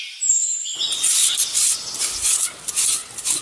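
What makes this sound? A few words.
knife scraping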